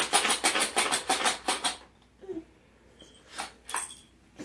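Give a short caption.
Colored pencils rattling inside a Crayola cardboard box as it is shaken.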